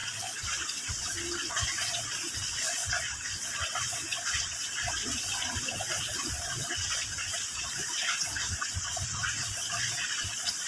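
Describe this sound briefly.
Water trickling and dripping in thin streams from a mossy rock overhang into a shallow pool: a steady splashing, with a few louder single drops now and then.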